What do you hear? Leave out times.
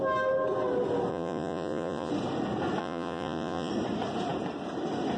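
Diesel locomotive horn.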